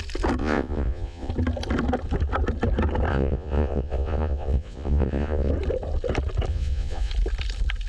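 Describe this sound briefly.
Muffled rushing and gurgling of water around a submerged camera while swimming, with many small knocks and clicks throughout.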